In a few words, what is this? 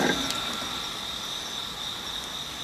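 electric train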